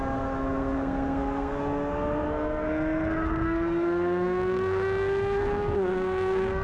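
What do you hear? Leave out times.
A 2023 Kawasaki ZX-6R's 636 cc inline-four engine running while the bike is ridden. Its pitch drops, holds, climbs again and eases off several times as the throttle and speed change, over a steady rushing noise.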